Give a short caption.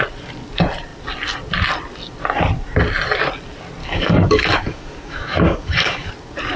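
A utensil stirring stiff, crumbly coconut macaroon dough in a glass bowl.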